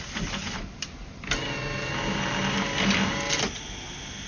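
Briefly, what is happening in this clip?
Grundig 2x4 Super V2000 video recorder's tape mechanism running.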